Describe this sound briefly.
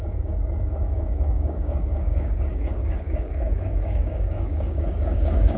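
Twin WDG3A diesel locomotives' turbocharged ALCO engines chugging under heavy throttle as the train accelerates away from a stop, a deep rumble that grows louder as they come closer.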